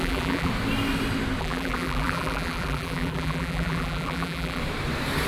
walking on the Road, Traffic Sound, Motorcycle Sound, Pedestrians, Binaural recordings, Zoom H4n+ Soundman OKM II
Taipei City, Taiwan, 10 February 2014, 15:10